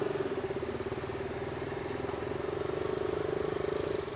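Motorcycle engine idling steadily, an even, low-level throb.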